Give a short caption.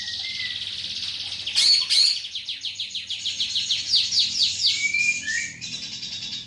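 Male greater green leafbird (cucak ijo) singing loudly and without pause: rapid trills and gliding whistled notes.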